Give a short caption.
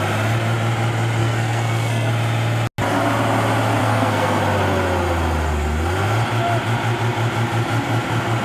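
Heavy diesel engine of a Dynapac single-drum road roller running steadily with a deep hum.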